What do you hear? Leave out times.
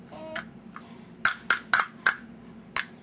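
Plastic stacking cups knocked together in a baby's hands.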